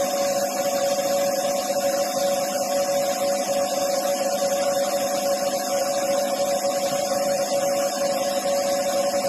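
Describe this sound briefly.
CNC lathe running and turning a metal bar.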